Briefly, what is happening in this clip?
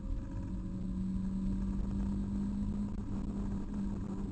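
Mazda MX-5's four-cylinder engine heard from inside the cabin while lapping a racetrack, its pitch rising under acceleration and stepping up and down with gear changes and lifts.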